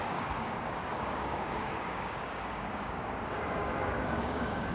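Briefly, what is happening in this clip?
City street traffic.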